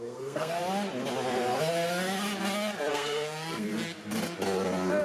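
Dirt bike engine revving hard, its pitch climbing and dropping several times as the rider opens and shuts the throttle and shifts.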